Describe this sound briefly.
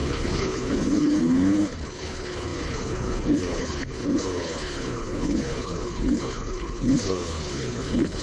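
Dirt bike engine under way, its pitch rising and falling over and over as the throttle is opened and eased off.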